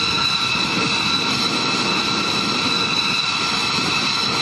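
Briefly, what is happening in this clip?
Steady jet turbine whine over a rough rumble: several constant high tones with no change in level or pitch.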